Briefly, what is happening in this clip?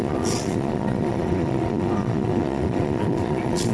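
A steady droning hum of restaurant ventilation, the extraction running over the grill tables, with three brief soft rustles of a wet hand towel being wiped over the hands.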